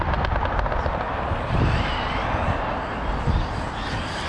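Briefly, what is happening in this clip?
Arrma Kraton 6S RC truck's electric motor whining and revving under throttle over heavy wind rumble on the microphone.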